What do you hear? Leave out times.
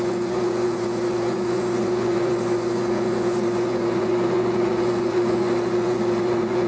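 JET belt and disc sander running steadily with a strong motor hum, along with the dust-collection exhaust system, while a balsa wood dragster body is pressed against the sanding belt. The hiss of the sanding comes and goes as the piece is worked.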